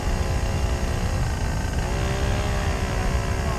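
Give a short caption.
Motorboat engine running across the water.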